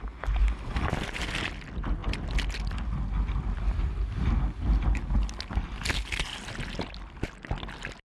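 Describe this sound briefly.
Sea water slapping and sloshing against a GoPro at the surface in choppy swell, with sharp splashes and gurgles.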